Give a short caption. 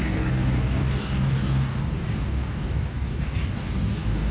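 City road traffic.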